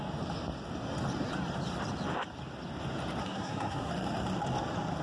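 Passenger train pulling away along the tracks: a steady running noise, with one brief sharp knock about two seconds in.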